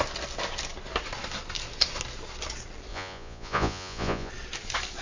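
Cardboard box being handled and set down on a bench: light rustling and scattered small clicks, with a couple of soft knocks about four seconds in.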